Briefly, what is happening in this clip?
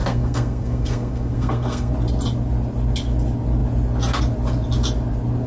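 Low steady hum of a small motorized display turntable turning, with a scattering of faint, irregular clicks and ticks.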